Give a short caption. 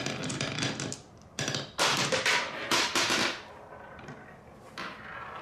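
Marbles rolling down a wooden HABA wavy slope track, clattering against the wooden grooves and clicking into the marbles queued ahead of them.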